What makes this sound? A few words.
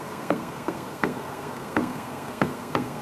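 stylus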